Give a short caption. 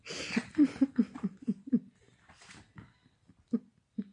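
A Yorkshire terrier and a cat play-fighting: a run of short low growls and grunts.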